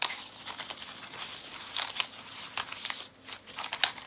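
Folded paper pleats of a circular paper fan crinkling and crackling under the fingers as they are pressed and tidied flat, a quick irregular run of small crisp crackles.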